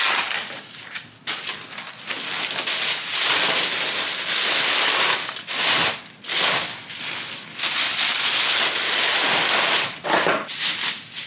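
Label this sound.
wrapping paper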